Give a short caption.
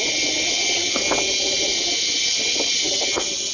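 Electric angle grinder grinding a small stainless steel piece.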